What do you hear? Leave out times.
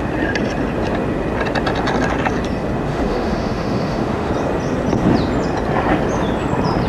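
Woodland ambience: short, high bird calls over a steady background hiss.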